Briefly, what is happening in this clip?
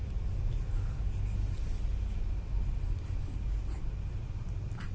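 Low rumbling handling noise with faint scratchy rustling and a few light clicks.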